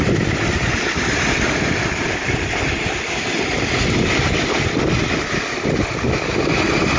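Wind buffeting a phone's microphone in irregular low gusts, over a steady hiss of open-air noise at the shore.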